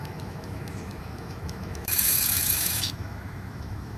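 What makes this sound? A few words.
aerosol spray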